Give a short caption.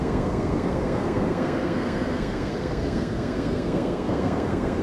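Ocean surf breaking and washing up the beach in slow, continuous swells, with wind buffeting the microphone.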